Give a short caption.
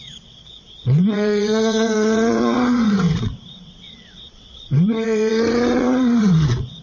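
Male lion roaring.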